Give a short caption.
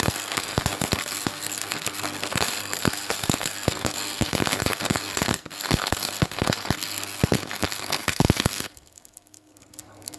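Stick-welding arc from a 6013 electrode on steel plate, crackling and popping steadily as the bead is run.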